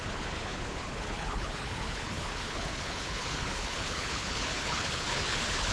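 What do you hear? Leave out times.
Waterfall's rushing water, a steady dense roar.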